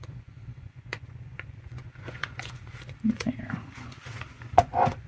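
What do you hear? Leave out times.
Small handling sounds at a craft table: scattered taps and rustles of paper and fabric while lace is glued onto a paper heart.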